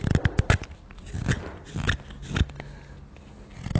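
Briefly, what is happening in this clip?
Carving knife slicing alder wood.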